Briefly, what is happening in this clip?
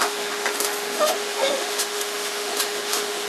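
Marker pen drawing on a whiteboard: faint, irregular clicks and scratches as the tip moves over the surface and lifts.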